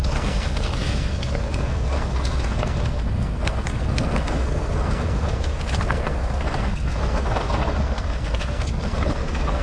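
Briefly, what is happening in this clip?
Mountain bike descending a rocky trail at speed: tyres rolling and the bike clattering over rough ground, under heavy wind buffeting on the microphone. The noise is steady throughout.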